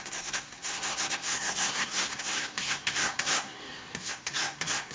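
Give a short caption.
Pencil scribbling rapid looping shading strokes on sketchbook paper.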